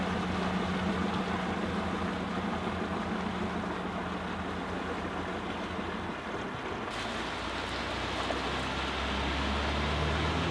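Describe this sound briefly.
Regal 2665's Yanmar 240 hp turbo diesel stern drive running under way.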